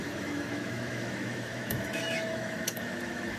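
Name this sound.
machine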